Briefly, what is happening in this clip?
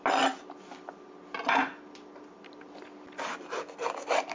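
Chef's knife slicing bell peppers into strips on a wooden cutting board: irregular clusters of sharp knife strokes knocking on the board, with short pauses between them. A faint steady hum runs underneath.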